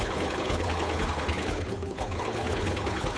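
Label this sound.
sewing machine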